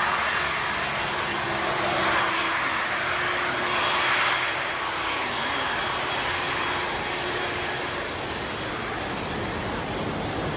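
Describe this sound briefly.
Boeing 767-300's twin jet engines at takeoff thrust: a steady, loud rushing roar as the airliner lifts off and climbs away, slowly fading.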